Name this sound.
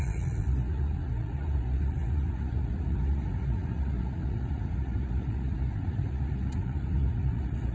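car interior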